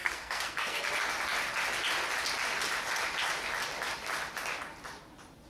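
Audience applauding. The clapping swells right after the start and dies away about four and a half seconds in.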